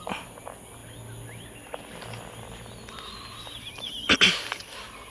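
Garden ambience: a steady high-pitched insect drone with a few faint bird chirps. About four and a half seconds in comes a brief loud rustle of leaves and handling as the camera is pulled away from the nest through the foliage.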